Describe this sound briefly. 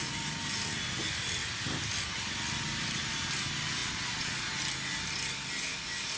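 Low, steady outdoor rumble.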